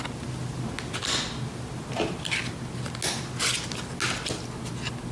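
Tarot cards being handled and flipped: three sharp card snaps about a second apart, with soft sliding rustles of card stock between them.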